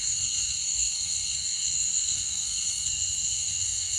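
Steady chorus of insects trilling in several high, unbroken pitches, over a low rumble.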